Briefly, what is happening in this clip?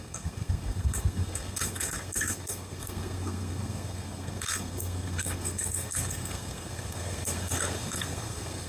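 Scattered sharp plastic clicks and rattles from a toy rear-loader garbage truck being handled and worked by hand, over a faint low steady hum.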